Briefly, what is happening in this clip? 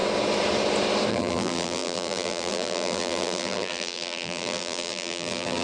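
Steady drone of running machinery: several constant tones under a rushing hiss that swells now and then.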